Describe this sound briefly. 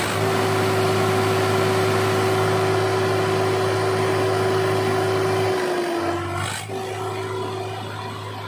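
Swaraj 744 XT tractor's three-cylinder diesel engine running.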